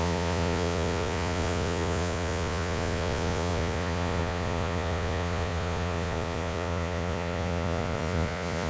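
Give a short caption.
Bobcat skid-steer loader's diesel engine running at high revs while the loader is driven and its bucket worked.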